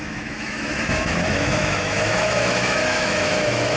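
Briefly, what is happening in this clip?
Toyota Hilux pickup's engine running as the truck crawls slowly over loose gravel.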